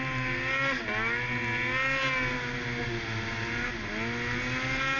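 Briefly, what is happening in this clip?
Snowmobile engine under load through deep fresh powder.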